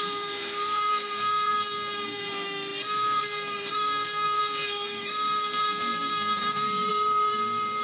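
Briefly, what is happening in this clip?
Small battery-powered electric screwdriver's motor running with a steady whine as it turns screws in a plastic casing.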